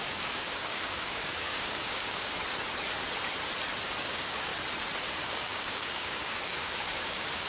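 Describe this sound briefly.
Steady rain falling on a lake: an even, unbroken hiss that holds the same level throughout.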